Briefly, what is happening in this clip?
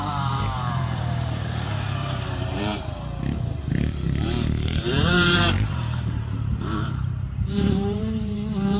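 Dirt bike engines running on a motocross track.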